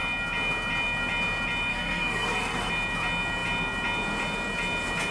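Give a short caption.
Freight cars of a passing manifest train, covered hoppers and a tank car, rolling by with a steady rumble of wheels on rail.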